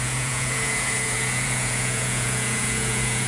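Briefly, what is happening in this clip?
Heavy diesel truck engines climbing a steep hill, with other road traffic passing.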